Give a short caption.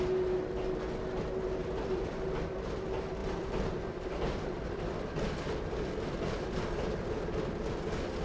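Kiha 10 railbus running along the track: its diesel engine note rises, with wheels clicking over the rail joints.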